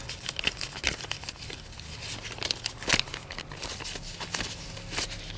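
Close rustling and crinkling of paper dollar bills being pulled out and counted by hand, with scattered small clicks and the rub of clothing near the microphone.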